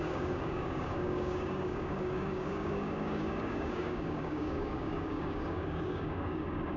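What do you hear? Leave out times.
Dirt late model race car V8 engines running hard on a dirt oval, their pitch repeatedly climbing and dropping as the cars throttle up and back off.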